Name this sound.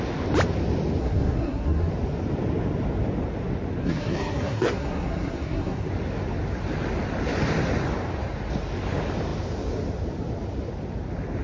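ocean waves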